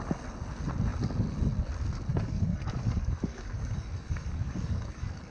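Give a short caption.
Wind buffeting the microphone of a camera on a moving mountain bike, mixed with the uneven rumble of the bike rolling over a dirt trail.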